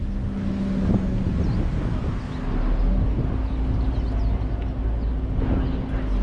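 Wind buffeting the microphone on a moving boat, over the steady low drone of the boat's engine.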